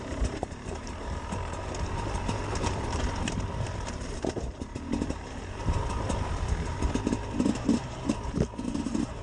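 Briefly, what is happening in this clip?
Sherco SE 300 Factory's single-cylinder two-stroke enduro engine running under changing throttle on rough singletrack. Frequent sharp clicks and knocks are heard throughout.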